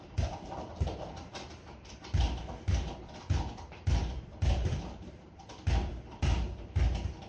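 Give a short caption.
Boxing gloves striking a sideways double-end bag (a kangaroo bag), with many quick, irregular punches in short flurries and the bag rebounding between hits.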